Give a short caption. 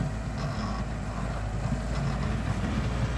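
Tractor engine running as it levels ground.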